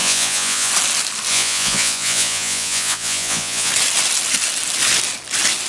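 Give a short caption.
Disposable plastic gloves crinkling steadily while gloved hands rub flour onto a salmon steak.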